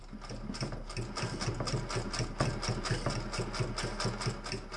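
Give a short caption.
Vintage Singer 201K hand-crank sewing machine stitching through leather.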